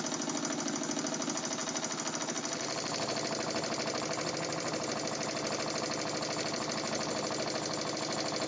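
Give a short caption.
Scorpion toy steam engine running steadily under steam from its vertical brass boiler: a rapid, even mechanical knocking from the little engine.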